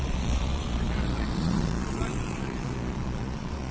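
Steady low rumble of road traffic outdoors, with no distinct events standing out.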